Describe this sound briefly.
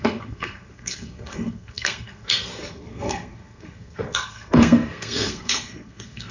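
Close-up eating sounds from a tteokbokki meal: irregular wet slurps, smacks and chewing, with small clicks of spoons and chopsticks on bowls.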